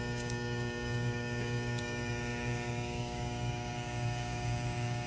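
Steady electrical mains hum, a low buzz with many even overtones, unchanging throughout.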